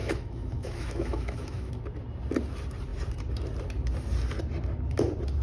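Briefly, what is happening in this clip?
Packaging being handled and opened: plastic and paper crinkling and rustling, with scattered sharp clicks and knocks.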